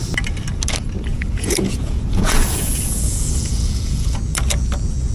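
Spinning rod and reel being handled and cast: scattered small clicks and knocks, with a sharp snap about two seconds in followed by a brief hiss as braided line pays out, and a few more clicks a couple of seconds later, over a steady low rumble.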